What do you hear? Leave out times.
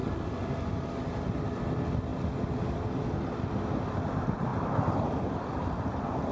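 Wind buffeting the microphone on a moving motorcycle, with a steady low hum of engine and road noise underneath.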